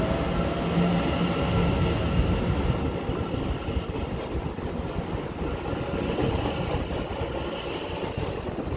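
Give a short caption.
Taiwan Railways electric express train moving past the platform at close range: steady running noise with a low pulsing hum.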